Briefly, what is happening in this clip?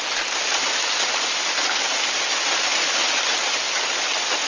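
Heavy rain falling steadily, a dense even hiss with single drop hits ticking through it.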